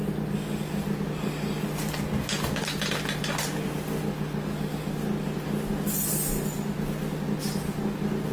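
Kitchen handling noise: a quick run of clicks and clatters as a utensil and a plastic container are handled, about two and a half seconds in, over a steady low appliance hum. A brief hiss and a single click come later.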